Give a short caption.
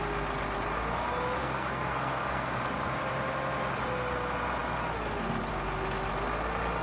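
The truck's DT466 turbo diesel runs while the Altec boom's hydraulics are worked.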